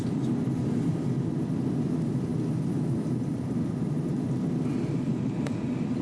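Steady low drone inside an airliner cabin in flight: jet engine and airflow noise heard from a window seat over the wing.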